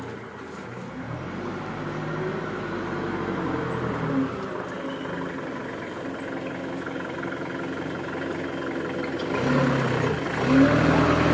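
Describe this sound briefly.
Hyundai HDF20-5S diesel forklift engine running and revving up and down as it manoeuvres.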